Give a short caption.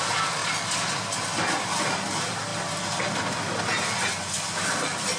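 Long-reach demolition excavator's diesel engine running steadily under load, with continuous crunching and crackling of concrete being broken from the silo wall and falling as rubble, dotted with scattered sharp clicks.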